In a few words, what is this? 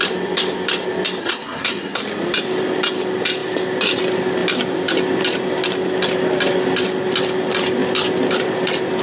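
wok spatula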